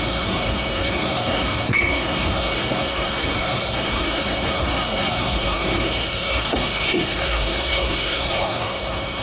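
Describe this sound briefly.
Tap water running into a kitchen sink while dishes are washed, with a few clinks and knocks of dishes against each other.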